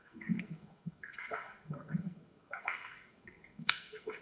Sound effects > Animals
Woodpecker pecking a tree, and a falling bark. Location: Poland Time: November 2025 Recorder: Zoom H6 - SGH-6 Shotgun Mic Capsule
bark, bird, field-recording, forest, impact, pecking, woodpecker